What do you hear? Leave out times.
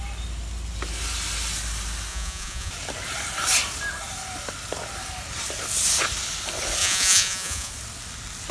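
Onion, green chillies and spices frying in oil in an earthenware pot, sizzling, with a spoon stirring and clinking against the pot.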